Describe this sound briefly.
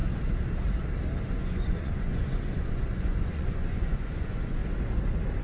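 Steady road and engine noise inside a moving car's cabin: a continuous deep rumble of tyres on pavement.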